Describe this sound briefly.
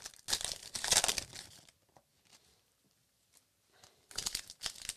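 Topps Allen and Ginter baseball card pack wrappers being torn open and crinkled.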